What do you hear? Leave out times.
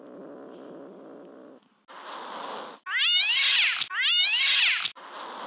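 Domestic cat vocalising: short hisses, a low rumble.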